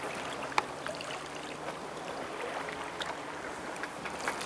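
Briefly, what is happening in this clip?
Calm sea washing gently on a pebbly shore: a soft, steady wash of surf, with a few faint clicks.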